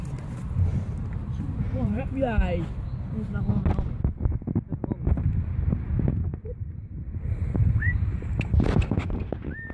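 Boys' voices outdoors over wind rumbling on a phone microphone, with a run of sharp knocks and thuds from the phone being handled, the loudest near the end.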